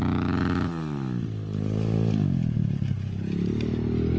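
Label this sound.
motorcycle engine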